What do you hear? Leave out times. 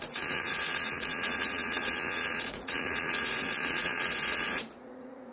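Welding arc from a Lincoln wire-feed welder laying beads on a steel air tank: a steady loud crackling sizzle with a few short breaks where the trigger is let off.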